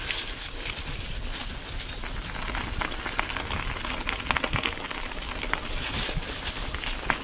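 Bicycle tyres rolling over a gravel path strewn with dry fallen leaves: a steady hiss with many small clicks and crunches.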